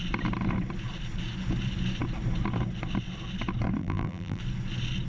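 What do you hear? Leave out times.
A vehicle driving along a gravel dirt road: a steady engine drone under tyre noise, with frequent small clicks and rattles from the gravel.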